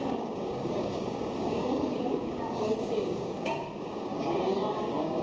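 Indistinct chatter of many voices in a room, steady throughout, with one brief knock a little over halfway through.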